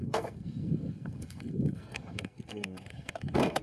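Car keys jangling, with a run of small clicks and knocks, then one louder thud about three and a half seconds in.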